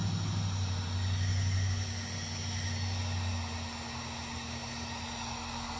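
Electric heat gun running, a steady blowing hiss with a low hum, heating a strip of recycled HDPE plastic to melt it into a kayak hull patch. The low hum dips about three seconds in and comes back near the end.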